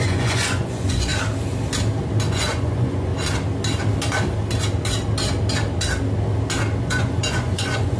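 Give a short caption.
A metal ladle scrapes and knocks against a wok as shredded vegetables are stir-fried, in quick repeated strokes, with the food sizzling underneath.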